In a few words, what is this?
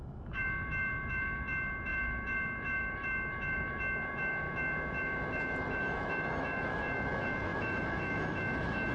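crossing bell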